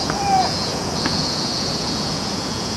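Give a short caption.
Steady high-pitched insect chorus trilling in pulses.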